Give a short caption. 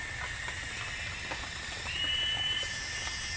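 Rainforest ambience: insects buzzing with a steady high drone and a higher hiss that swells and drops in blocks.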